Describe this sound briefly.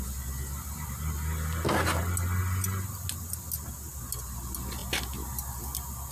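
Light clicks and a brief rustle of hands handling a chainsaw, over a steady low hum.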